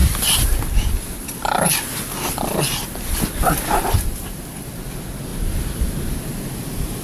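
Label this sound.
dog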